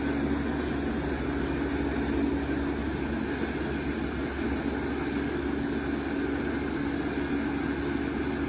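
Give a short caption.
Fire pumper's Caterpillar C12 diesel engine running steadily at raised revs to drive the pump feeding the deck gun, a heavy hum with a held tone that creeps slightly higher.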